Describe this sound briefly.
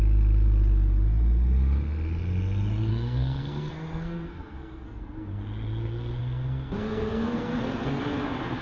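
BMW 135i's turbocharged straight-six pulling hard away, its pitch climbing.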